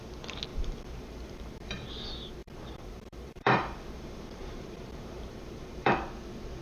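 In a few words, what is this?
glass dish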